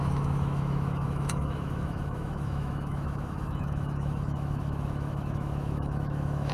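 A steady low motor hum with a rumble beneath it, and a quick run of sharp clicks just before the end.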